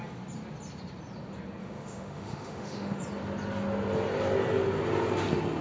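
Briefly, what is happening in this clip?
Outdoor lane ambience.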